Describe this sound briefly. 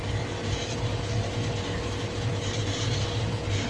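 Steady hum of reef-aquarium equipment such as pumps, with a constant low drone and a higher steady tone, under a haze of faint irregular clicks and crackles.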